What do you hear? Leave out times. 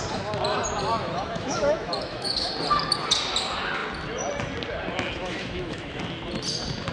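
Live basketball in a gymnasium: the ball bouncing on the hardwood floor and sneakers squeaking, over indistinct chatter from spectators, all echoing in the hall.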